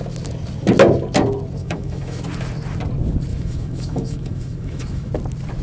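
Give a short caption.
A small homemade metal grapnel anchor being hauled aboard a metal boat.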